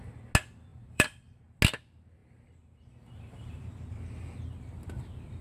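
Four sharp hammer blows on metal, about two-thirds of a second apart, driving a ribbed wheel stud into its hole in the brake drum or hub.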